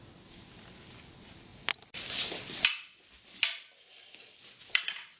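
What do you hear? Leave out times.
Wooden poles clacking against each other in a mock sword fight.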